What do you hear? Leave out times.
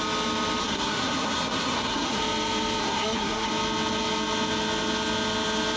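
CNC wood lathe running a cut on a wooden workpiece.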